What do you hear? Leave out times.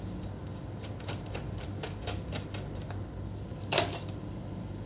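Small screwdriver working the heatsink and fan screws out of a laptop's base.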